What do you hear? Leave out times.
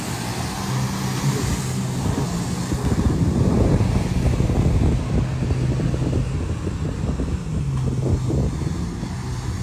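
Motorboat engine running at speed, a steady low hum that dips and rises in pitch a few times, over the rush of wind and water.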